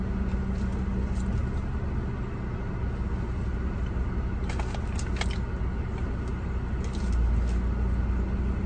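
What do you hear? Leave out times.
Steady low hum of an idling car heard inside the cabin, with a few light clicks and scrapes of a plastic fork against a foil food tray.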